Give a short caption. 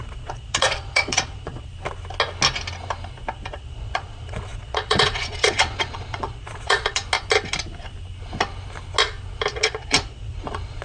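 A 13 mm wrench clinking against bolt heads and the engine's metal as the rear intake manifold bolts on a GM 3.6 V6 are worked loose: scattered, irregular metallic clicks and clinks.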